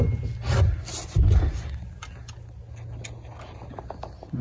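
Three dull knocks in the first second and a half, then light scratching clicks as a utility knife scores along the scribed line on a peeled log, so the wood won't split out at the notch.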